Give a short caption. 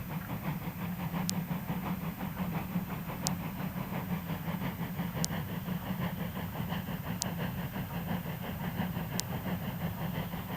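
Steam locomotive working hard up a steep 1 in 49 gradient, its rapid, even exhaust beats slowly growing louder as it approaches.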